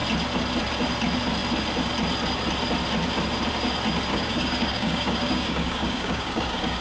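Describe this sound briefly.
Metal lathe motor starting up and running steadily with the chuck spinning.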